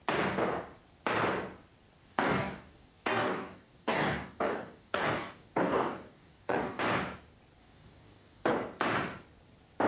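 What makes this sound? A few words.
pistol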